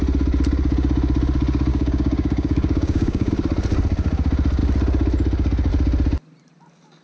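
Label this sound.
motorcycle engine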